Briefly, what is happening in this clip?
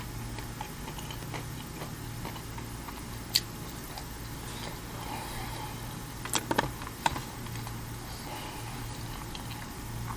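Close-miked chewing and wet mouth sounds of someone eating tender roast lamb and rice by hand, with scattered small smacks and clicks over a steady low hum.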